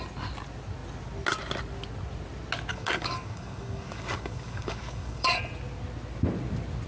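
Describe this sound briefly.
Raw blue swimmer crab shells cracking and snapping as they are pulled apart by hand, with pieces knocking against a steel bowl.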